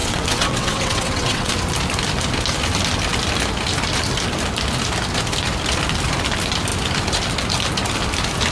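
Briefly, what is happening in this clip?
Steady rain: an even hiss of falling rain, mixed with the ticks of single drops.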